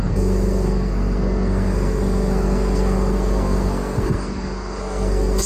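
A motor running with a steady low hum that starts abruptly and cuts off just after the end, with a single click partway through and a short hiss near the end.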